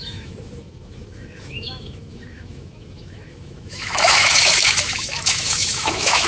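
A weighted cast net landing on pond water: a loud splashing hiss as the spread net and its rim weights strike the surface about three and a half seconds in. It comes in two surges and lasts nearly three seconds before dying away.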